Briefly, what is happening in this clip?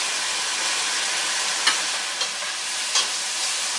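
Chopped lamb shoulder searing in a stainless steel pot, a steady sizzle.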